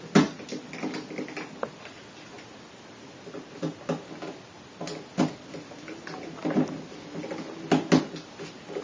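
Flathead screwdriver driving an electrical outlet's mounting screws into the wall box: irregular small clicks, scrapes and knocks as the blade works the screw heads and the outlet's metal strap seats against the box, with a short lull about two seconds in.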